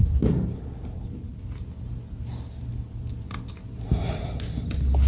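Hand ferrule crimping tool: a few clicks as a ferrule on 8-gauge wire is set into its jaws, then sharp clicks from about three and a half seconds in as the handles are squeezed to crimp it.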